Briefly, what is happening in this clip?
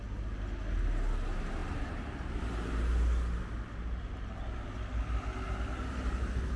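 Street traffic: cars driving past on a town road, with a deep rumble that swells and fades several times.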